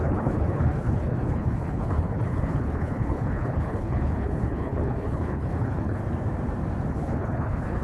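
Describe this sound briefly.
Jet airliner engines, a steady rushing noise that fades slowly.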